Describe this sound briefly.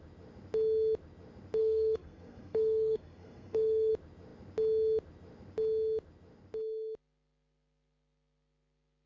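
Countdown leader beeps.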